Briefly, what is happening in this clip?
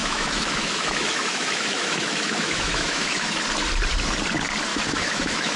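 Small forest waterfall with only a little water falling in the dry season: a thin, steady trickle and splash of falling water.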